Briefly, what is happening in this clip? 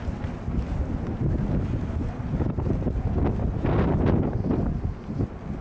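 Wind buffeting a handheld camcorder's microphone on an open ship's deck.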